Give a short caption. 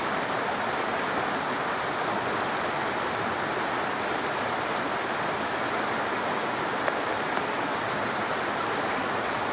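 Rain-swollen mountain river rushing loudly and steadily, its water high after heavy rain.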